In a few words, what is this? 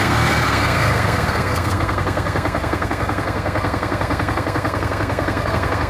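motorcycle engine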